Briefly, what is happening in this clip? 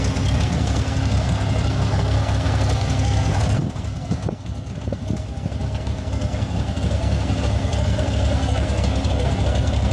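Piston engine and propeller of a single-engine floatplane taxiing on the water at low power, a steady drone.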